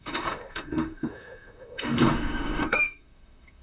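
Powered screwdriver set to 5 inch-pounds running a fastener down into a joint simulator: a few small handling clicks, then the motor runs for about a second. It stops with a click as the tool reaches its set torque, followed by a short high beep.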